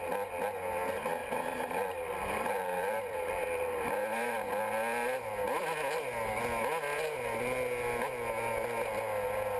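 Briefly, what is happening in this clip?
Honda CR125 single-cylinder two-stroke dirt bike engine under way, its pitch rising and falling constantly as the throttle is worked.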